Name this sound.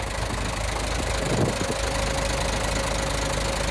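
bus engine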